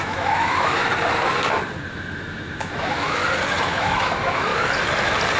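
Small electric motor of a cardboard remote-control auto rickshaw whining as it drives, its pitch rising as it speeds up. It drops away with a click about one and a half seconds in, then starts again about a second later and rises once more.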